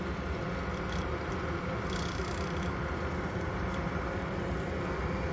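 RV propane furnace blower running, pushing a steady rush of air out through a small heat register close by. The speaker calls this furnace extremely loud.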